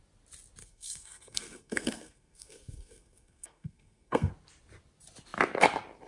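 Small plastic containers handled by hand, giving a few short rustles and clicks. Near the end a jar of pink foam beads is picked up and its plastic lid pulled off, which makes the loudest clatter.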